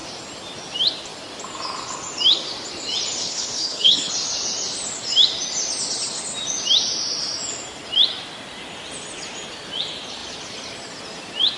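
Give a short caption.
Wild birds calling in a dense chorus.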